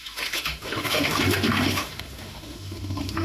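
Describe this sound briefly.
Kohler Corwyn toilet flushing.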